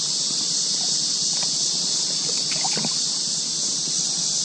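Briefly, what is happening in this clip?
Steady high-pitched drone of summer insects, unbroken throughout.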